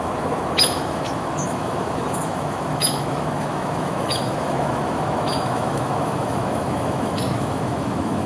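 Short, sharp, high bird calls, about seven of them at irregular intervals, the two loudest about half a second in and three seconds in, over a steady low background rumble.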